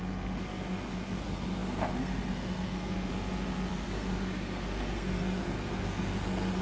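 Steady low droning hum with an even hiss of noise over it, unchanging throughout.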